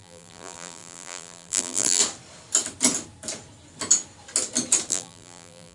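An irregular run of about a dozen sharp knocks and scrapes, close to the microphone, starting a couple of seconds in. The loudest is a heavy knock about two seconds in.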